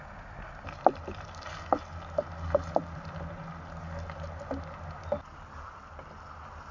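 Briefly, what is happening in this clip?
Wooden spatula knocking and scraping against a metal cooking pot as a thick tomato-and-eggplant mixture is stirred over a campfire.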